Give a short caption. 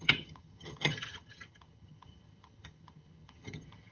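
Adjustable spanner working the tap's spindle assembly tight into the tap seat: a few short metallic clinks and knocks of the spanner on the fitting.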